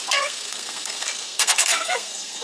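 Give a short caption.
About five short bursts of rapid clicking and clattering while the bolts of a Toyota 4Runner's plastic under-engine cover are started and run in, with the plastic panel knocking against the frame as it is held in place.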